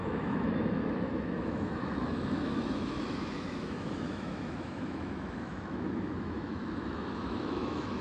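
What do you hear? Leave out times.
Engine noise of a British Airways Boeing 747-400 (Rolls-Royce RB211 turbofans) climbing away after takeoff. It is a steady jet roar that slowly fades as the aircraft recedes.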